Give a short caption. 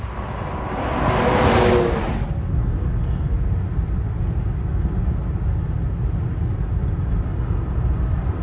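Highway traffic: vehicles, semi trucks among them, passing one after another, each a rush of tyre and engine noise that swells and fades, over a steady low road rumble.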